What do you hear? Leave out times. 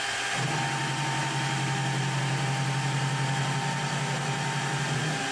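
CNC router running: the air-cooled spindle spins with its fan rushing and a steady high whine. The Nema 34 stepper motors add a steady low hum as the gantry moves.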